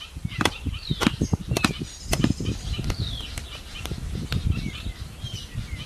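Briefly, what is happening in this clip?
A hoe chopping into hard, dry earth.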